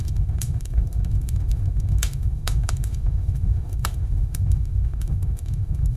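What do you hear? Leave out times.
Wood fire crackling: irregular sharp pops and snaps over a steady low rumble.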